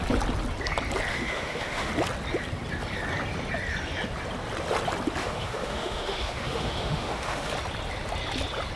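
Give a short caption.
Water rushing and breaking in a container ship's bow wave as the hull pushes through a river: a steady wash with many small splashes. Short high chirps sound now and then over it.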